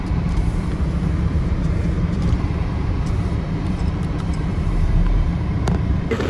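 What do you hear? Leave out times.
Car running at low speed, heard from inside the cabin as a steady low rumble of engine and road noise.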